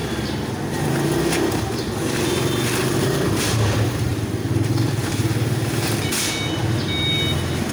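Heavy rice sacks being handled and stacked in a truck's cargo bed, with sharp knocks and one louder thud about six seconds in, over a steady low engine hum. Short high beeps repeat near the end.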